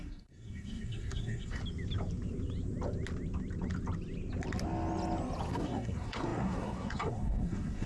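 Steady wind and water rumble on an open boat, with several sharp knocks and clicks from fish and tackle being handled on the deck. A quick run of high chirps comes about half a second in.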